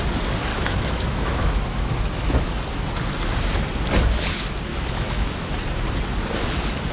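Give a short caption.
Wind buffeting the microphone over rough, churning water running below the dam during a release, with a steady low rumble.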